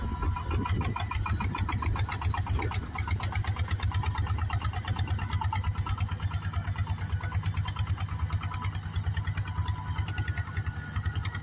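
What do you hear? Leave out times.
Kubota M5000 tractor's diesel engine running steadily under load as it drives a rotary puddler through a flooded rice paddy, with a fast even engine beat.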